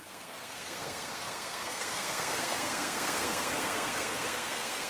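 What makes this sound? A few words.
rushing noise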